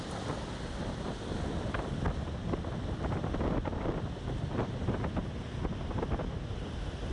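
Wind buffeting the microphone in a loud, gusty rumble, over small waves breaking and washing up a sandy beach.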